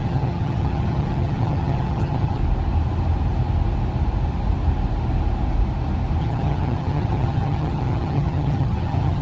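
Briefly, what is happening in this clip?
Cabin noise of a car driving on a freeway: a steady low rumble of engine and tyres on the road, with a faint steady hum running through it.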